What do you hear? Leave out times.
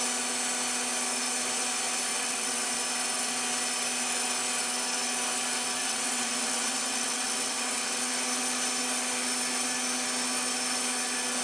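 Phlatprinter CNC mill cutting fibreglass sheet: the spindle motor runs with a steady whine while the bit grinds through the fibreglass.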